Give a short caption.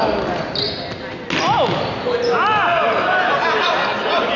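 Basketball game in a gym: many spectators' voices talking and calling out, with sharp knocks of a basketball bouncing on the hardwood court, all echoing in the hall.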